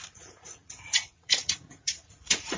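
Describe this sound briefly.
Yamaha Vixion swing arm being worked into place on the frame by hand: a run of irregular metal clicks and knocks.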